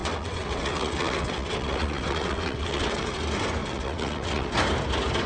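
Heavy steel grill on a small-wheeled cart rolling and rattling over asphalt as it is towed slowly behind a pickup truck, with the truck's engine running low underneath. A sharper clatter comes near the end.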